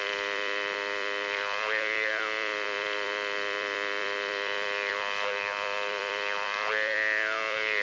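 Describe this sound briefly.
Spiricom Mark IV tone mixture: a loud, steady drone of many held tones. A buzzing, robotic voice formed out of the drone drawls "William" several times, the tones bending with each call.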